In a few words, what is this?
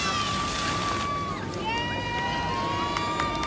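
fountain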